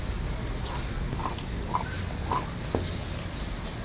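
A dog licking and gnawing a cooked pork trotter, making short wet smacks and clicks about every half second from around a second in.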